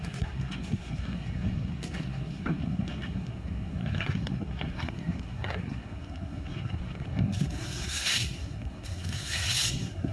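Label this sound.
rake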